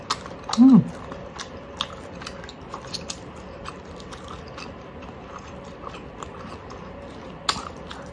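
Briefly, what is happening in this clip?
Close-up chewing and biting of oven-roasted crispy pork, with irregular crunches from the crackling skin and wet chewing between them.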